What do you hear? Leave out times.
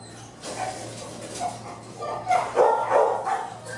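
Shelter dogs barking over and over in a row of steel kennels, with some yips and whimpers mixed in, over a steady low hum.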